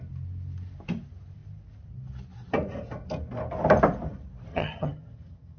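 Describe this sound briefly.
Hand tools and metal suspension parts being handled: scattered clicks and knocks.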